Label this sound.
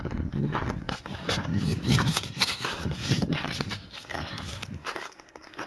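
footsteps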